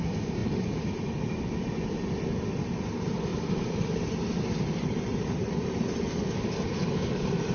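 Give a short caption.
Long passenger train of LHB coaches running past steadily, its wheels rolling on the rails.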